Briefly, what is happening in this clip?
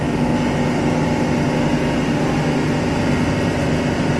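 Frecciarossa 1000 high-speed electric train standing at the platform with its onboard equipment running: a loud, steady electric hum with several held low tones under a constant whirr.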